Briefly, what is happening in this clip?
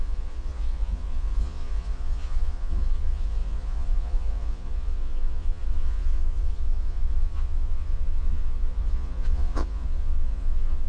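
Off-road vehicle driving slowly, a steady low rumble.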